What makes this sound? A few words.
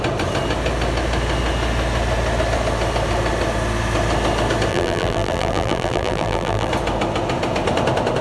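hydraulic breaker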